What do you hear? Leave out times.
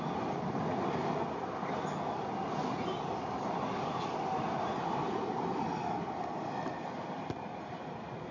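A long train passing at speed, most likely a freight train, with steady wheel-on-rail noise and some clickety-clack over the rail joints.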